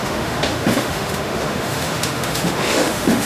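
A deck of playing cards being handled and mixed in the hands: light clicks and snaps at irregular times.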